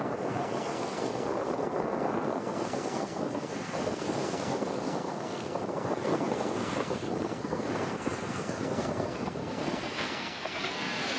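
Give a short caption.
Wind and sea water rushing around a Swan 57 sailing yacht under way, with wind buffeting the microphone.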